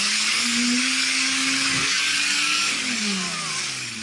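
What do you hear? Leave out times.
Off-road 4x4 engine revving hard, its pitch rising, falling and rising again as the throttle is worked.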